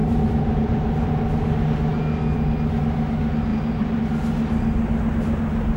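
A vehicle engine running steadily with a low, even hum. Faint short high chirps sound above it now and then.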